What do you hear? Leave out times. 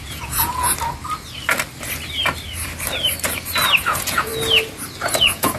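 Chickens calling.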